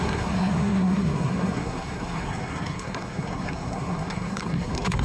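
Small waves lapping and trickling against the side of an aluminium boat, with a faint low hum fading out in the first second or so and two light knocks near the end.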